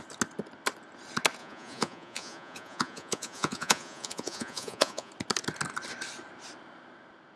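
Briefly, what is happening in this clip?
Typing on a computer keyboard.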